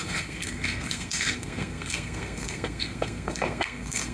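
Toddlers biting and chewing raw iceberg lettuce leaves: a scatter of short crisp crunches, with one sharper snap a little before the end.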